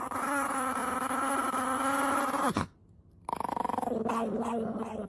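Chihuahua puppy growling steadily over its food bowl, guarding its food. The growl drops and breaks off about two and a half seconds in, then starts again after a short pause.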